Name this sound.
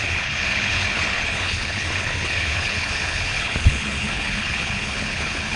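wind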